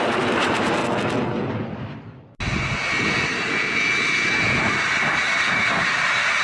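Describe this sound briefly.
Twin jet engines of a jet-powered truck running at full power with afterburner flame: a loud, steady jet roar with a high whine and many sharp crackles and pops as the truck runs down the runway.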